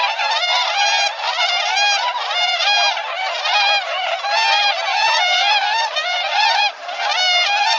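A large flock of swans calling, many loud calls overlapping without pause, with a short lull about seven seconds in.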